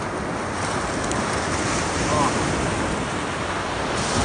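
Steady surf breaking on a beach, with wind buffeting the microphone.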